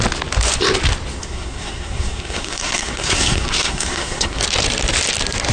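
Thin Bible pages rustling and crinkling as they are leafed through, in faint irregular crackles that grow denser in the second half.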